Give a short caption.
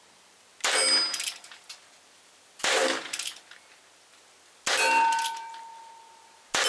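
Small clicks of a Heritage Rough Rider rimfire revolver being handled and its cylinder loaded.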